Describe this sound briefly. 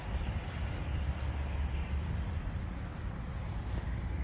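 Steady low rumble of background noise with no clear tone, wavering slightly in level, and a few faint clicks.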